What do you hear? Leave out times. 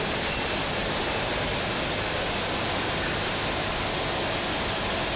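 Steady, even hissing noise of a running vial powder-filling line, with its conveyor and filler, and no distinct clicks or knocks.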